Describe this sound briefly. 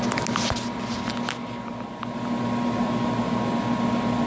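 Steady electrical hum and hiss with a low steady tone.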